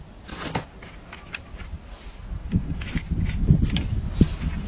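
Handling noise from die-cast metal model vehicles being picked up and set down: scattered light clicks and taps, with soft low thumps and rubbing that grow busier in the second half.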